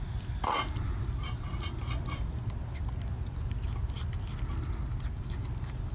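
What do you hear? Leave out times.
Two Maltese dogs eating out of a stainless-steel bowl: small scattered clicks and crunches of chewing and food against the metal.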